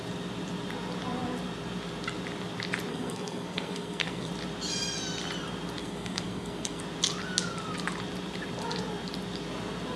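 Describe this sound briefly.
Kitten eating wet food from a bowl, with scattered small wet clicks of its eating over a steady low hum.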